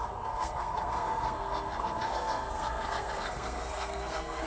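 Small electric motor and geared drivetrain of a 1/16-scale WPL RC crawler truck whining steadily as it drives, with scattered light ticks and crunches from the tyres on dirt and rock.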